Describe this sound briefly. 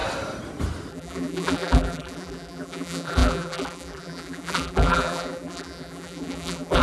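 A woman breathing hard through a set of lunges and lunge jumps.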